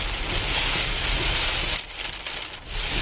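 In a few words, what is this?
rain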